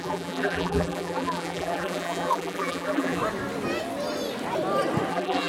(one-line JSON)
{"title": "Neu-Ulm, Deutschland - Summer Kids", "date": "2012-08-13 15:28:00", "description": "A small Lake where kids and people are playing and chilling", "latitude": "48.43", "longitude": "10.04", "altitude": "466", "timezone": "Europe/Berlin"}